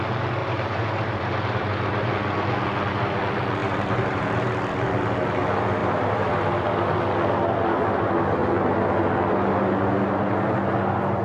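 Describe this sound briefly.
Small helicopter flying low overhead.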